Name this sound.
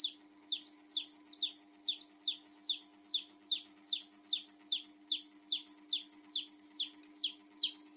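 chick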